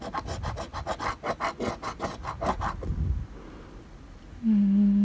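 A coin-like token scraping the silver coating off a paper scratch-off lottery card in quick, even strokes, about six a second, for about three seconds. Near the end a voice hums a short, level 'mm'.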